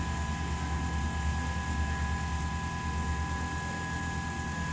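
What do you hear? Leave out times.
Richpeace automatic CNC cushion-cover sewing machine running.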